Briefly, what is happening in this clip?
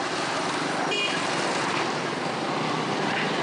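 Street traffic with motorbikes passing, a steady background hum of engines and road noise.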